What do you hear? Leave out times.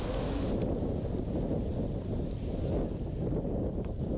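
Wind buffeting an outdoor microphone.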